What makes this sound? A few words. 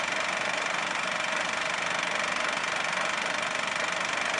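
projector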